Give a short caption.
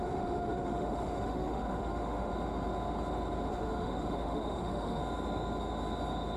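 A ScotRail Class 380 electric multiple unit pulls out with a steady whine.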